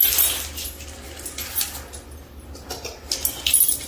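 A dog moving on a bed: bedding rustling and the tags on her collar clinking as she walks over the quilt and noses into the pillows. The sounds are loudest at the start and again near the end, quieter in between.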